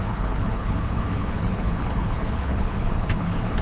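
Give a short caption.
Steady background rumble and hiss.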